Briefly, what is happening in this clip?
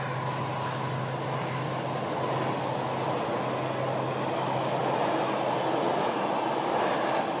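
Container freight train running past at speed, close by: a loud, steady noise of wheels on rail from the passing flat wagons.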